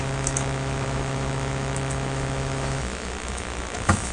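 A few scattered, faint computer mouse and keyboard clicks over a steady low electrical hum, which cuts off suddenly about two and a half seconds in.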